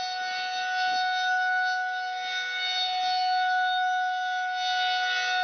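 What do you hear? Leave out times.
Federal Signal 2001-SRN rotating tornado siren sounding its steady Alert tone.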